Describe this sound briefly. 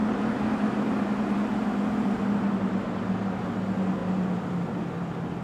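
Vehicle engine running with tyres rolling over a gravel dirt road, heard from inside the vehicle.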